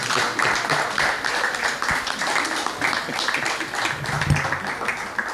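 Audience applauding, dense clapping that thins out toward the end.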